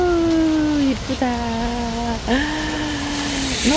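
A woman's voice holding four long sung notes in a slow tune, each about a second, with a short upward slide into each note.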